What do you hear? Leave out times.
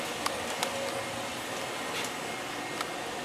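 Steady whir and hum of the air conditioning and onboard equipment inside a 285 series sleeper car standing at a station.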